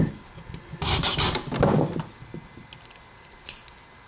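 Pippin file rasping across a brass key blank in a couple of short strokes about a second in, cutting the fourth pin's depth a little deeper. A single sharp click near the end.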